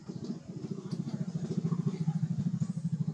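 An engine running with a rapid, even pulse, growing louder from about half a second in.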